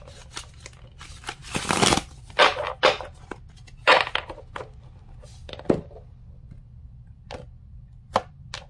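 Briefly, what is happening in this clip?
Tarot cards handled on a tabletop.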